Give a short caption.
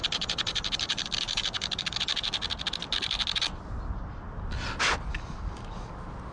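A spark plug from an outboard motor being scraped clean with a small blade.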